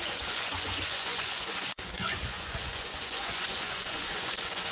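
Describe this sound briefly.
Eggplant slices deep-frying in hot oil.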